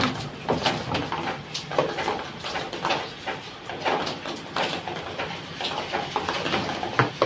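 Irregular plastic knocks, clicks and scrapes as the plastic tub parts of a top-loading washing machine are handled and fitted back together.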